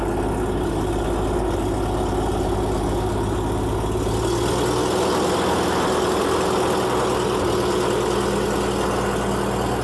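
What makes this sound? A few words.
aircraft engine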